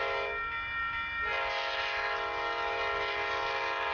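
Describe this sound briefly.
A locomotive's multi-chime air horn sounding a series of long blasts.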